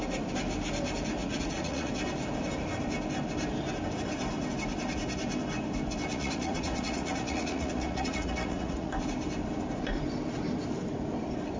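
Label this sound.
pencil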